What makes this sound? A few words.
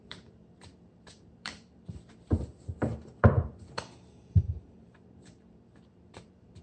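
playing cards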